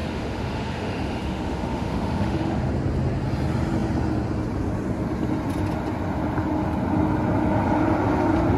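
Street traffic: a steady hum of car engines and tyres, growing a little louder near the end as a vehicle passes.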